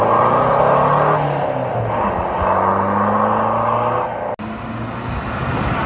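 Maruti Suzuki Baleno's four-cylinder diesel engine heard through a loud aftermarket exhaust as the car drives past and away. The sound breaks off suddenly about four and a half seconds in, then picks up again as the car comes back toward the microphone.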